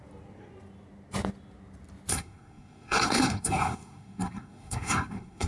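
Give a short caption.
Dry onion skins and vegetable peels rustling and crackling as they are handled in a steel bowl, with scattered short clicks against the metal.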